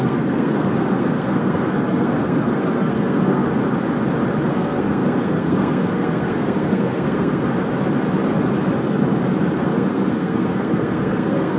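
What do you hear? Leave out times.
Steady drone of engine and tyre noise inside a moving car's cabin, at an even level throughout.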